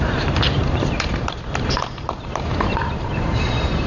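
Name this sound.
tennis ball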